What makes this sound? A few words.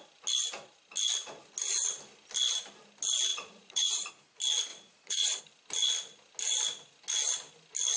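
ratchet wrench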